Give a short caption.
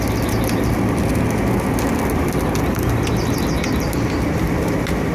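Mesquite charcoal and whisky wood chips burning hard in a chimney starter, with a ribeye seared over the flames.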